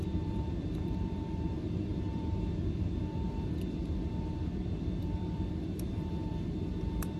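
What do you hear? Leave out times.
Cabin noise of a Boeing 757-300 taxiing: a steady low rumble from the engines at taxi power.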